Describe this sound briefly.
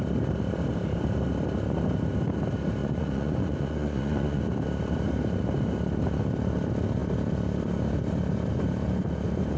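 Motorcycle tricycle running steadily at road speed, its engine noise mixed with road and wind rush.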